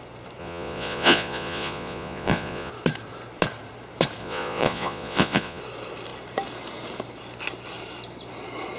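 Six sharp wooden knocks, about half a second apart: a Terava Skrama heavy knife chopping into a stick of wood.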